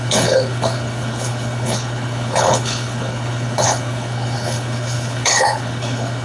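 A toddler feeding himself from a plastic bowl with a metal spoon: a few short, separate eating noises from the spoon and his mouth, the loudest just before the end. A steady low hum runs underneath.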